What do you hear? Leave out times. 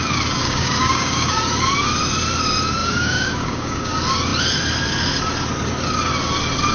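Kyosho Mini-Z GTR 1:28-scale RC car's electric motor and gears whining as it laps a track, the high pitch rising and falling again and again as the throttle opens and closes through the corners.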